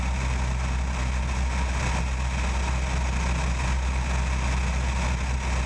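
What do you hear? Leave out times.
Light aircraft's piston engine and propeller droning steadily in level flight, picked up by a camera mounted outside under the fuselage, with rushing airflow over it.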